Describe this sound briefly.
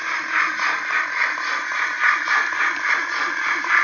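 Roco H0 model of a class 85 steam tank locomotive running under its sound decoder, a steady rhythm of steam chuffs from the model's small loudspeaker, with light rattle. It grows louder as the engine draws closer.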